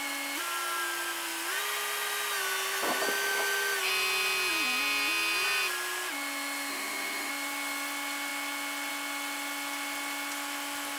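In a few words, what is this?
crane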